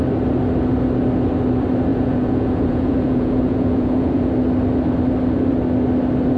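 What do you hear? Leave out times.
Cessna 208B Grand Caravan's PT6A turboprop engine and propeller heard from inside the cockpit in flight: a steady drone with a strong, even propeller hum.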